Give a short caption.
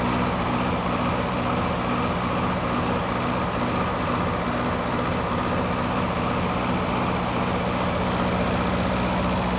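FG Wilson 40 kW diesel generator set, its Perkins four-cylinder diesel engine running steadily at an even, unchanging speed.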